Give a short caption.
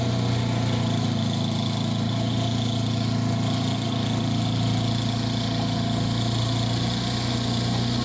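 A gas snowblower engine running steadily while the machine throws snow.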